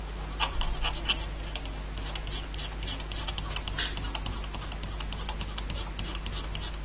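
Scalpel blade scraping across a steel BGA reballing stencil, shaving excess soft solder off the balls so they come out level. It is a faint, irregular run of fine scratchy ticks.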